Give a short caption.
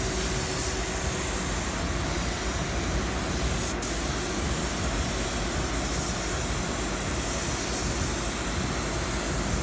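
Compressed-air paint spray gun hissing steadily while spraying a truck body.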